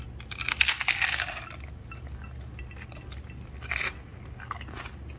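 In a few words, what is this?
chewing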